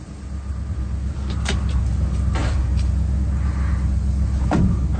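Low, steady vehicle rumble heard from inside the cab of a 1970 Ford F250 as it moves behind a tow truck, growing louder about one and a half seconds in. A few sharp knocks sound through it, and one louder clunk comes about four and a half seconds in.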